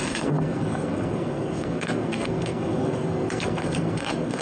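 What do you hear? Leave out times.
Oracle card deck shuffled by hand.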